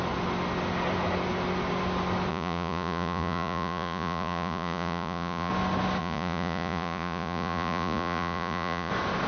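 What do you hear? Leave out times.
Tobu 8000 series electric train running at a steady speed, heard from inside the motor car: constant running noise with a motor whine that drifts only slightly in pitch, and a few light knocks from the wheels.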